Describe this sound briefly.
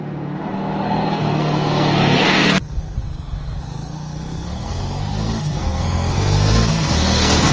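2021 Honda CRF300L Rally's single-cylinder engine as the dual-sport bike rides toward and past the camera on gravel, getting louder each time, in two passes.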